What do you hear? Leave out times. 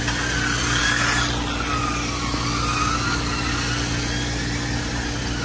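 Kyosho Mini-Z MR03 RC car's small electric motor whining. Its pitch rises and falls over and over as the car speeds up and slows around the track. A steady low hum runs underneath.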